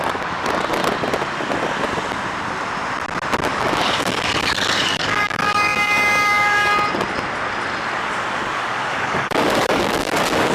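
Road traffic going by, with a vehicle horn sounding one held honk of about two seconds midway. Near the end the sound cuts suddenly to loud wind buffeting the microphone.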